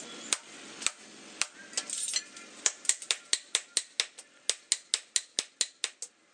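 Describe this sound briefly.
Blacksmith's hammer blows on red-hot steel laid on a cylindrical steel post anvil.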